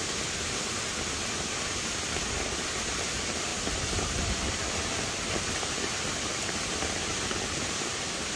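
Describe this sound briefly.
Waterfall's steady, even rush of falling water.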